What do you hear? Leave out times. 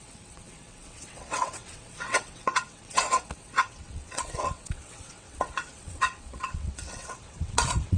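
Steel spoon scraping and clinking against an aluminium pan and a brass parat while soft cooked rice-flour dough is scooped out.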